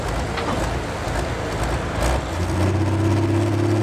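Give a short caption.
Diesel engine idling.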